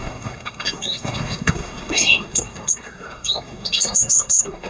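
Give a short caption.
Aviary finches and canaries flapping and fluttering their wings between perches, with short high chirps and calls scattered throughout, some in quick little runs.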